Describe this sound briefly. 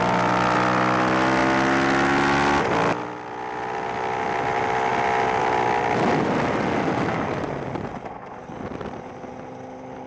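Sport motorcycle engine pulling hard at high revs, its pitch climbing and dipping as the bike accelerates through the gears.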